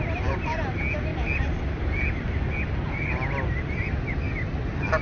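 Canada goose goslings peeping over and over, many short high calls, over a steady low rush of churning water.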